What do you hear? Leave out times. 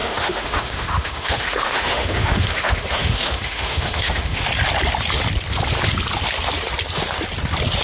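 Dogs splashing and wading through shallow water: a steady run of splashes and sloshes, with wind rumbling on the microphone.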